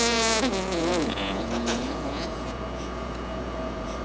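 A man's voice holding a long, drawn-out "aaand" that wavers and trails off about two seconds in. A steady hum and room noise follow.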